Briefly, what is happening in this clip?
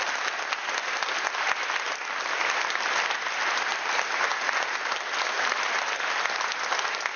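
Audience applauding steadily, breaking out suddenly as the choir's singing ends.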